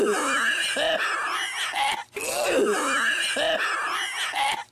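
A man's loud, exaggerated smoker's cough: a voiced, hacking run of coughs that breaks off and starts over about every two and a half seconds, the same run repeating each time.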